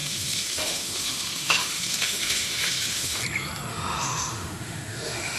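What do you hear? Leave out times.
Giant prawns and chilli-garlic oil sizzling and crackling on a hot stone slab over a wood fire, a steady hiss.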